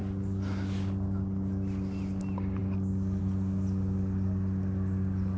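Pickup truck engine idling, a steady low hum, with a few faint footsteps crunching in dry grass.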